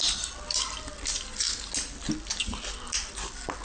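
Close-miked wet eating and drinking sounds: a louder gulp of water at the start, then chewing and lip smacks as scattered sharp clicks, a few a second.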